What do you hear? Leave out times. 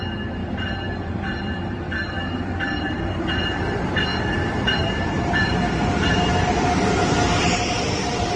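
A Metro-North Kawasaki M8 electric train running past, with a high, steady wheel squeal over its rumble in the first part. After a sudden break in the sound, an Amtrak Acela high-speed train pulls into the station, growing louder as it comes alongside.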